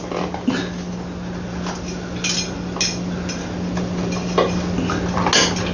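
Ceiling fan wiring and hardware being handled as wires and plastic wire nuts are stuffed up into the mounting bracket: scattered clicks, rattles and light clinks, the loudest about five seconds in. A steady low hum runs underneath.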